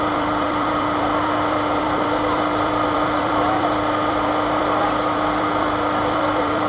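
A steady machine hum at one constant pitch, unchanging throughout, with faint voices in the background.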